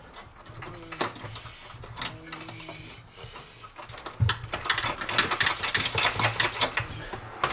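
Wiring harness and its plastic connectors clicking and rattling against the van's plastic interior trim as the harness is pulled and worked through a tight spot. The clicks are scattered at first and come thick and fast from about halfway.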